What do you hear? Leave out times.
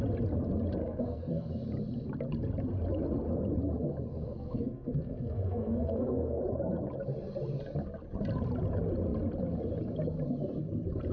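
Scuba divers' exhaled regulator bubbles heard underwater: a loud, low bubbling and gurgling rush that comes in uneven surges with occasional crackles.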